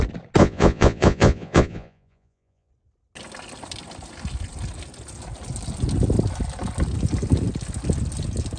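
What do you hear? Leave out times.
AR-15 pistol firing a magazine dump of about twenty rounds into a case of bottled water, in several rapid strings with short gaps between them.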